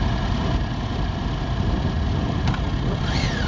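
Sport-bike engines running in a pack, a dense steady rumble with wind noise on an onboard microphone; near the end an engine revs up and back down.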